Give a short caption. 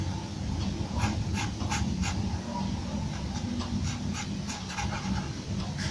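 Charcoal pencil scratching on paper in quick, short shading strokes.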